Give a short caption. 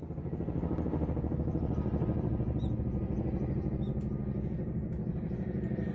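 Helicopter flying overhead.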